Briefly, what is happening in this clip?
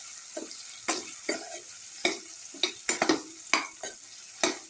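Cauliflower florets and spinach frying in oil in a stainless steel pan, sizzling, while a spatula stirs them with many short taps and scrapes against the pan. The sizzle slowly fades as the stirring goes on.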